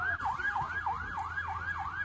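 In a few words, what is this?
siren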